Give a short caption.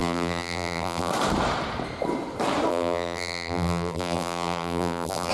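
Badminton rally: rackets striking the shuttlecock with sharp cracks at irregular intervals, mixed with footsteps thudding and shoes squeaking on the court floor.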